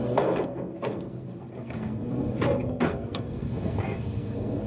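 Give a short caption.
Log truck's diesel engine running steadily to power its hydraulic knuckleboom loader as the crane swings.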